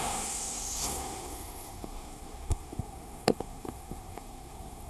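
Garden hose spraying: a hiss of water spray, loudest at the start with a second surge about a second in, then dying down to a faint steady hiss. A few sharp clicks come in the middle.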